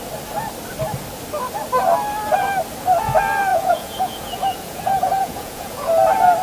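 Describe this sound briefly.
A flock of common cranes calling: many short, overlapping honking calls that keep on throughout.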